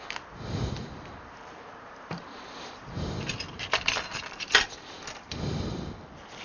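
Handling noise from a tablet being turned over on a workbench, with a run of sharp clicks and a light metallic rattle of small hand tools being picked up from a tray, and a few soft rustles in between.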